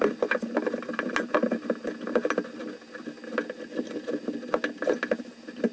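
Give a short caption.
Wire wool crackling and rustling as it is packed by hand into a Stirling engine's regenerator housing and pressed down with a metal rod. The crackling is dense and continuous, with many small clicks.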